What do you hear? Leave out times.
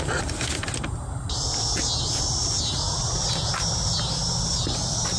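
Insect chorus.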